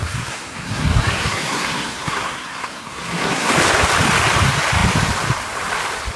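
Skis hissing over groomed snow, with wind buffeting the microphone. The hiss grows louder for a couple of seconds in the middle.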